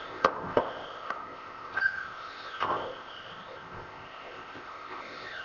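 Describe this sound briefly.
Electric 1/12-scale GT12 RC cars running on an indoor carpet track: motor whine rising and falling over the tyre noise, with sharp knocks scattered through as cars hit the barriers.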